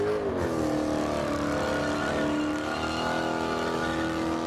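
A car engine revved hard and held at a high, steady pitch during a burnout, spinning the rear tyres; the pitch dips briefly about half a second in, then holds.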